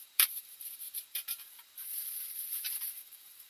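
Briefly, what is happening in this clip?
Plastic wrapping crinkling and cardboard rustling as a tower space heater is pulled up out of its shipping box, with scattered light knocks against the box.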